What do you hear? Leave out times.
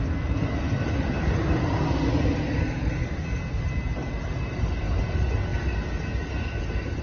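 Amtrak Superliner bilevel passenger cars rolling past, a steady rumble of steel wheels on the rails, with a few faint steady high-pitched tones over it.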